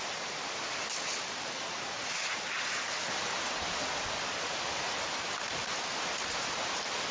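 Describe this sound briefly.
A small knife cutting and scraping a freshly picked mushroom: a dozen or so short, sharp clicks and scrapes scattered at irregular intervals over a steady hiss.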